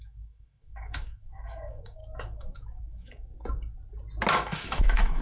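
Small clicks and taps of a trading card and a clear plastic card box being handled on a tabletop mat, with a louder rustle and one sharp knock near the end.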